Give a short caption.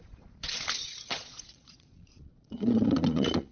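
Glass breaking again and again.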